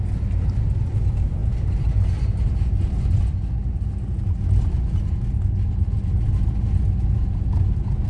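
Renault Master camper van driving along the road: a steady, even low rumble of engine and road noise with no change in pace.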